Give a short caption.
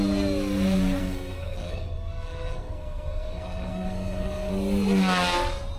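Eachine E120S small electric RC helicopter in flight: a steady buzzing whine from its motor and rotors that swells loudly several times as it sweeps close past, the pitch dropping as each pass goes by and shifting as it manoeuvres.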